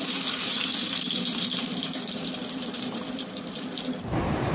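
Breaded chicken drumsticks sizzling in hot oil in a wok: a steady high hiss with fine crackling. A little over four seconds in, the sizzle cuts off and a duller, lower noise takes over.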